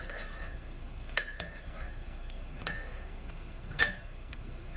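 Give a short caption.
A stainless steel teaspoon clinking against the inside of a ceramic mug as tea is stirred.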